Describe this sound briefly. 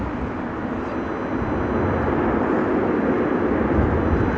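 Boeing 777-300ER's GE90 jet engines running at low thrust as the airliner rolls past on the ground.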